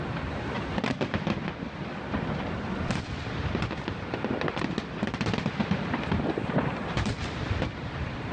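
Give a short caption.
A fireworks display: many sharp bangs and crackles in irregular clusters over a continuous low rumble.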